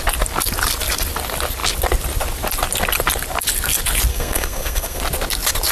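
Close-miked chewing of soft puri and masala egg: wet mouth clicks and smacks coming thick and irregular over a low steady hum.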